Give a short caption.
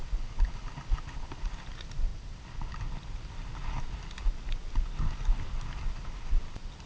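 Low wind rumble and handling noise on a body-worn camera's microphone.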